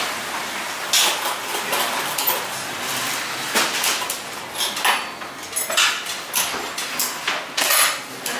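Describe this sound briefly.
Irregular small clicks, taps and light metallic clinks of hands working with small metal parts and material at a sewing machine table. There is no steady machine run.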